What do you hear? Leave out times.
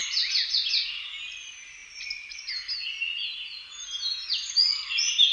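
Many small birds chirping and singing over one another.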